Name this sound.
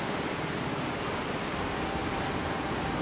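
wind and sea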